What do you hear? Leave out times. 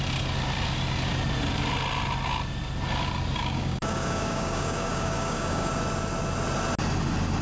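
Engine idling steadily with a constant low hum. The background noise changes abruptly a few times.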